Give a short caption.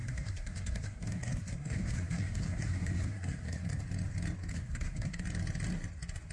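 A car engine running at idle and revved now and then.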